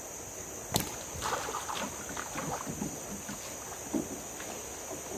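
Water splashing and sloshing close by as a freshly hooked fish is drawn in on a float rig, with a sharp click about half a second in and a smaller splash a few seconds later. A steady high-pitched insect drone runs underneath.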